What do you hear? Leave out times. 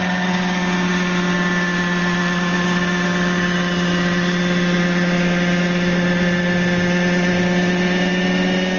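Radio-controlled scale model helicopter running on the ground after landing: a steady pitched motor-and-rotor whine.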